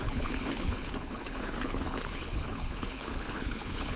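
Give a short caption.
Mountain bike rolling along a dirt trail: steady tyre noise on the dirt and wind rumble on the microphone, with occasional sharp clicks and rattles.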